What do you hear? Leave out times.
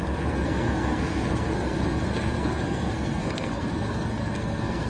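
Heavy transport truck's diesel engine running with a low rumble that grows steadily fainter as it moves away.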